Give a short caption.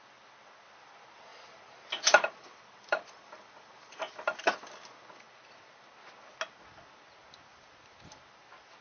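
Steel hand tools clinking and scraping against a wheel bearing's retaining circlip in a spindle as the clip is pried and gripped out.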